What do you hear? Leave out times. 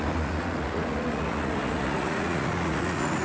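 Road traffic on a town street.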